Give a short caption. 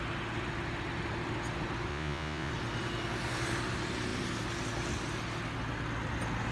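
Steady drone of engine, tyre and wind noise heard inside the cabin of a Mahindra XUV500 cruising along a highway, with a constant low hum underneath.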